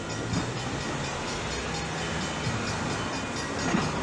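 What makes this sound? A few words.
train horn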